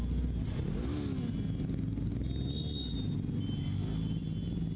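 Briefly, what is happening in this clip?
Several motorcycle engines running in slow, crowded street traffic, their revs rising and falling a few times. Horns sound several times over the engine noise.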